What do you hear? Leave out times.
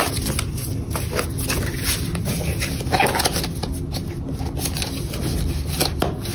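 Cardboard smartwatch box being handled and opened in gloved hands: scattered soft taps, clicks and scrapes of card, over a low steady background hum.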